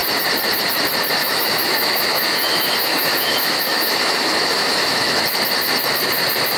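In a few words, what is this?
insects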